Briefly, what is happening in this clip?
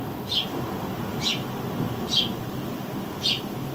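House sparrow chirping.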